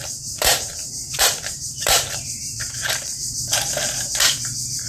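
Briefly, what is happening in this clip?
Plastic toy pistol being dry-fired.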